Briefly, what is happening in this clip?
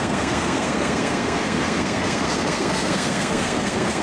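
A long freight train of covered hoppers and tank cars rolling past at steady speed: a continuous noise of steel wheels on rail, with clicking over the rail joints.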